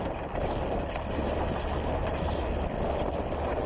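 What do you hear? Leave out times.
Side-by-side UTV driving along a dirt road: its engine running steadily under way over a constant rumble of tyres and road.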